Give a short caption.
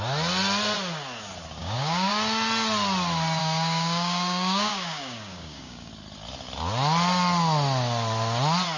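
Two-stroke chainsaw cutting branches.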